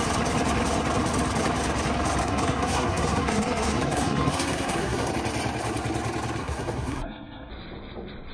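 Drum concrete mixer running, a steady engine drone. About seven seconds in the sound drops to a quieter, duller churn as heard from inside the turning drum full of wet concrete.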